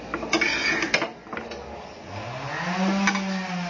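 Metal tongs clicking and scraping against a cast iron frying pan as fried, breaded bread slices are lifted out of the oil. From about halfway through, a long low tone rises in pitch and then holds for about two seconds.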